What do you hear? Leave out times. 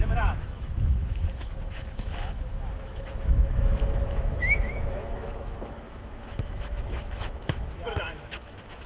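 Outdoor futnet rally.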